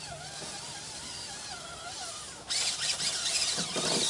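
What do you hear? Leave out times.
Vaterra Ascender RC crawler's electric motor and geared drivetrain whining as it spins its tires through slushy snow, throwing snow. The whine rises and falls with the throttle.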